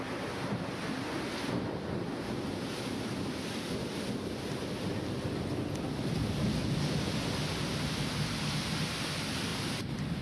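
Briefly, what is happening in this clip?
Torrential rain and storm wind of a Mediterranean gota fría (cold-drop) storm, a loud steady rush with a deep rumble underneath.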